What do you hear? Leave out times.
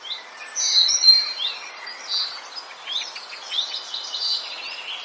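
Several birds chirping and singing, many short calls overlapping.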